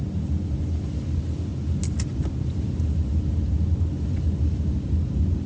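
Steady low rumble of a car driving, heard from inside the cabin, with engine and tyre noise. A few faint clicks come about one and a half seconds in.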